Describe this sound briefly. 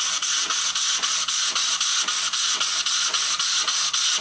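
Small homemade prototype steam engine running steadily, its exhaust hissing in fast, even puffs.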